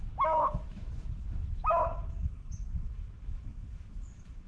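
Hunting dog giving two short barks about a second and a half apart, over a low outdoor rumble.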